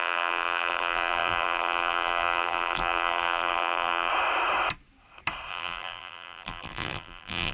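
A 1981 Stalker IX DX CB radio's speaker hisses with loud, even static for about five seconds, then cuts off suddenly. Fainter static follows, broken by several short clicks and crackles as the front-panel controls are turned from channel 29 to channel 37 on USB.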